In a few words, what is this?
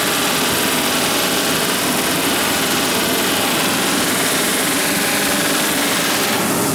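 rivet gun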